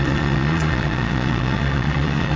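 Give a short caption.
Running noise of a moving train heard from on board: a steady rumble of wheels on the rails with a steady hum.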